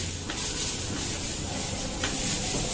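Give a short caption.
A pen or marker scratching across a writing surface as a line is drawn: a steady rubbing stroke.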